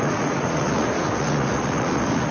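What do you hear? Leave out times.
Crickets chirring steadily in one continuous high-pitched trill over a background hiss.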